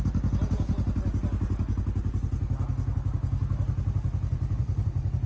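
Polaris RZR four-seat side-by-side's engine idling steadily: a low, even run of rapid exhaust pulses.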